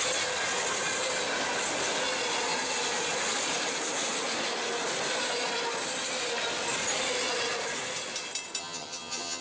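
Freight train cars (covered hoppers, boxcars and tank cars) rolling past at speed: continuous wheel-on-rail rumble and clatter with a steady whine from the wheels over it. About eight seconds in it gives way to a quieter background.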